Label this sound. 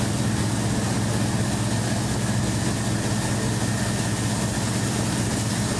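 boat engine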